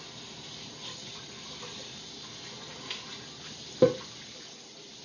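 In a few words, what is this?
water tap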